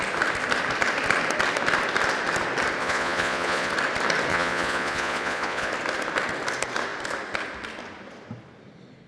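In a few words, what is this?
applause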